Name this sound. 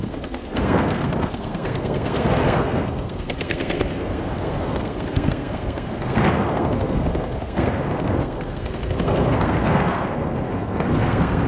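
wind noise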